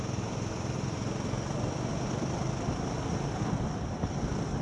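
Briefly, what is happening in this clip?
Go-kart engine running under load as the kart laps the track, heard onboard, with other karts' engines around it.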